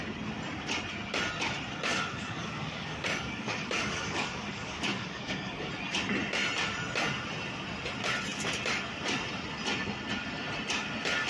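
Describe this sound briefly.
Passenger train coaches passing at speed: the steel wheels clatter over the rail joints in a fast, steady clickety-clack.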